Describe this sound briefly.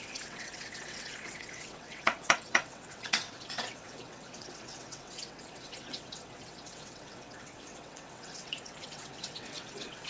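Thin stream of tap water splashing onto a wooden cutting board and running over a sardine as it is rinsed and rubbed by hand, with irregular wet drips and ticks.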